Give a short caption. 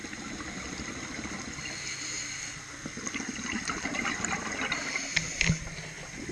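Scuba regulator breathing underwater.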